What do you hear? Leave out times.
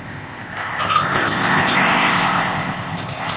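Metal clicks and clinks as the crankshaft of a rebuilt Maruti Suzuki Eeco engine block is turned by hand with the pistons in, checking that it rotates freely without binding.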